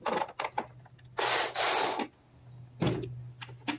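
Hands working at the old plastic top cover of a rear roof-mounted A/C unit: scattered clicks and taps, a rasping noise lasting about a second, about a second in, then one sharp knock and a few light ticks.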